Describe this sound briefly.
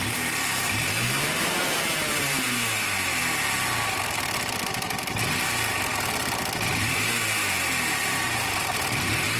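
Yamaha Sirius RC's four-stroke single-cylinder engine running loud and revved up and let fall back several times, with a rasping 'rè rè' noise as the revs rise and fall. The mechanic puts the noise down to a heavily scored cylinder and piston skirt and to the engine running out of oil.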